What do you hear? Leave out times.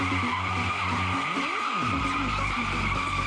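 Mercedes W123 coupe doing a burnout: the spinning rear tyre squeals loudly and steadily on concrete, with the engine held at high revs underneath.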